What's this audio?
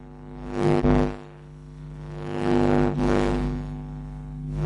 Sound effects > Objects / House appliances
Electromagnetic field recording of an Induction Stove Electromagnetic Field Capture: Electrovision Telephone Pickup Coil AR71814 Audio Recorder: Zoom H1essential